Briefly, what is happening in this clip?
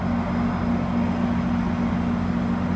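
Stationary GO Transit bilevel commuter train idling at the platform: a steady low hum from its diesel locomotive and onboard equipment.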